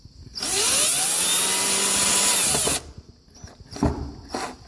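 Power drill/driver driving a small screw into the shock mount plate. The motor whines up in pitch, runs steadily for about two seconds and stops abruptly, followed by a few brief bursts near the end.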